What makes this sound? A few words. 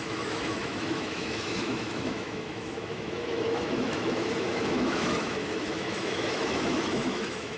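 train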